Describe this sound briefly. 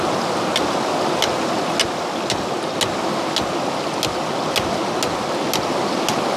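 Steady rush of river water over rocks.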